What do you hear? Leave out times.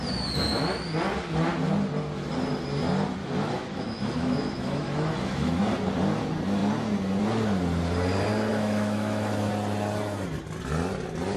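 Drift car engines idling and revving in turn as the cars move slowly off, the pitch rising and falling with each throttle blip.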